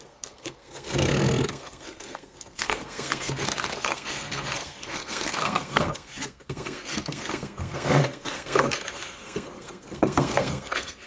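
A cardboard box being opened: a knife slitting the packing tape, then irregular scraping and rubbing of cardboard as the flaps are pulled open near the end.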